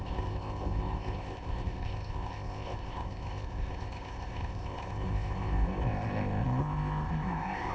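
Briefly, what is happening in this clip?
Wind rushing over a GoPro Hero 3 camera mic on a moving road bicycle, mixed with tyre noise on tarmac.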